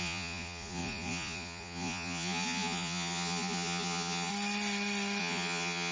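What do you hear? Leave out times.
Two-stroke chainsaw running at full throttle, cutting into a resin-rich fatwood stump.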